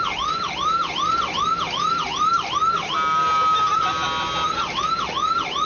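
Fire truck siren sounding a fast yelp, a rising-and-falling wail about three times a second. It breaks into a steady held note for about a second partway through, then returns to the yelp, with the truck's engine rumbling underneath.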